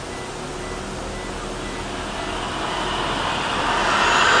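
Steady road and engine noise heard from inside a moving car, with a fire ladder truck growing louder as it passes close alongside near the end.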